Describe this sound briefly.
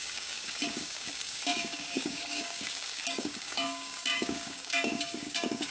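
Parboiled meat frying in hot oil with golden-brown onions in an aluminium pot, a steady sizzle, while a metal ladle stirs and scrapes against the pot in repeated clinks and scrapes. This is the frying of the meat before the ground spices go in.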